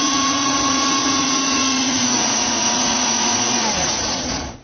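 Electric mixer grinder running steadily with a whine while grinding a wet spice paste in its steel jar, then switched off about four seconds in, its pitch falling as the motor spins down.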